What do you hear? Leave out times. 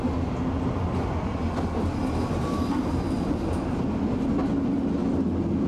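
Tram running along its rails, heard from on board: a steady low rumble of motors and wheels with a few faint clicks over the rail joints.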